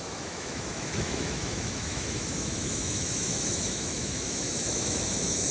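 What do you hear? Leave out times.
Ocean surf and wind at the beach.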